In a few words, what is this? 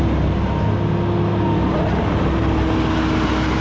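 skid steer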